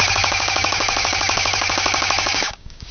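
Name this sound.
airsoft gun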